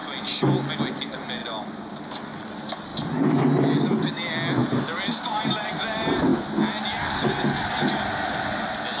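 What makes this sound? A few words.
voices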